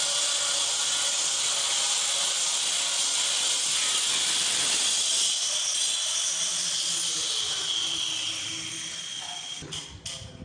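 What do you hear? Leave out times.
Handheld electric power tool running continuously against the wall tile, its motor whine wavering in pitch under load over a steady hiss.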